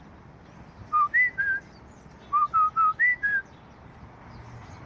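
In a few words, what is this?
whistling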